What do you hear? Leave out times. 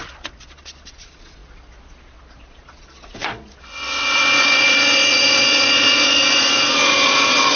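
Clicks and knocks of steel bar clamps being worked and a wooden board being handled.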